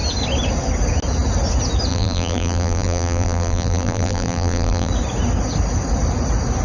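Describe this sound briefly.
Insects trilling steadily in a field, a constant high-pitched drone.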